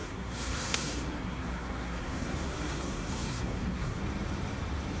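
Pencil scratching on paper in a few separate short strokes as a sketch's lines are darkened, over a low steady hum.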